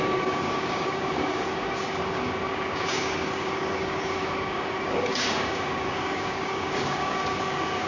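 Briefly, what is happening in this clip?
Stainless steel bottle turntable running, with a steady motor and gear hum. Plastic bottles knock on the steel table and guide rails now and then.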